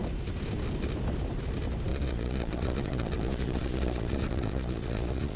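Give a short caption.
Steady wind noise buffeting the microphone, a loud low rumble without a break.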